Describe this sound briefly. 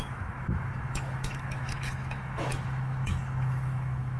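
Irregular metallic clicks and taps of bolts, spacers and a hand tool against a steel mounting bracket as the bracket is snugged onto a FASS fuel pump on a workbench, over a steady low hum.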